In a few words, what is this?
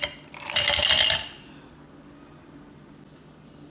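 glass clinking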